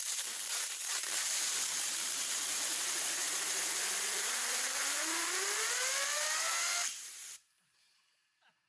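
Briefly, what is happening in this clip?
60,000 psi waterjet blasting with a loud, steady hiss onto the gear train of a water-powered chainsaw.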